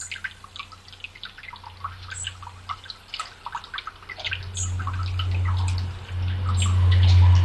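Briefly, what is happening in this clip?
Water from a small garden fountain dripping and trickling into a stone basin, a string of small irregular ticks.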